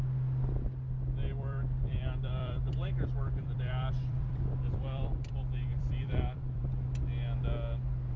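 1969 Dodge Dart GT convertible under way with the top down: a steady engine and road drone heard from inside the open cabin.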